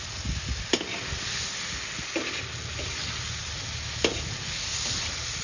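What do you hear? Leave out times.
Beef chunks sizzling in hot oil in a wide black saj pan.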